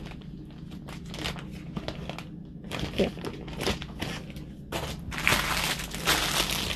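Clear plastic packaging crinkling as it is handled: light, scattered crackles at first, then louder, continuous crinkling from about four and a half seconds in as the plastic-wrapped tool packet is picked up.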